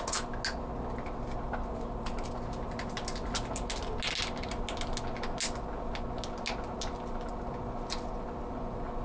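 Plastic salad-kit packets crinkling and crackling as they are squeezed out and handled: irregular sharp crackles and clicks, with a denser burst about three and a half seconds in. A steady low hum runs underneath.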